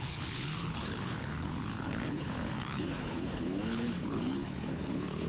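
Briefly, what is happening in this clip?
Motocross dirt bike engines revving hard on the track, the pitch climbing and dropping again and again as the throttle is worked and gears are shifted.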